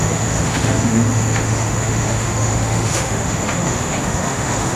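Crickets trilling steadily, a thin high-pitched drone, over a low hum, with a few faint clicks.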